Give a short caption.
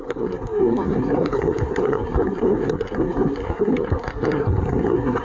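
Muffled underwater noise picked up by a camera submerged on a reef: a steady rushing hiss of water, with scattered sharp clicks.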